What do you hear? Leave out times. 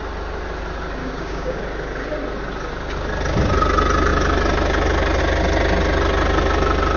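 2005 Kia Sportage engine idling steadily with a low rumble, heard from outside the vehicle.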